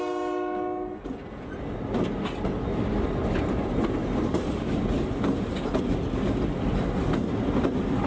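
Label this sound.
freight train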